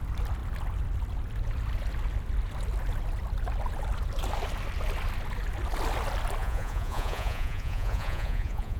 Unnamed Road, Croton-On-Hudson, NY, USA - Hudson Croton Point
The Hudson hits the beach at Croton Point in gentle waves. The resonant vibration, hum, and pulses of the trains and machines' big diesel engines along the shore are ever-present.
This recording was taken during artistic research together with Bruce Odland (O+A).
New York, United States, November 2019